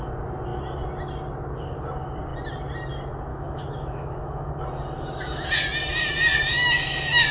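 An animal's loud, shrill, wavering scream beginning about four and a half seconds in and lasting several seconds, preceded by a few faint short high calls, over a steady low hum.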